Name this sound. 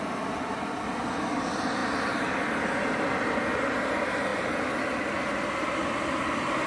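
heat gun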